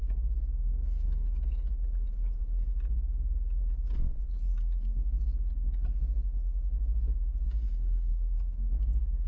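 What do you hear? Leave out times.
Vehicle driving slowly over a rough dirt mountain road.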